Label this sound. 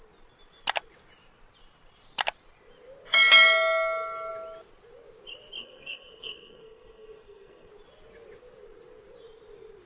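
birds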